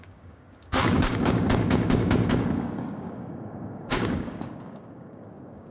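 Beretta A300 Ultima Patrol 12-gauge semi-automatic shotgun fired rapidly: about eight shots in quick succession over about a second and a half, echoing off the surroundings, then one more shot about a second and a half later.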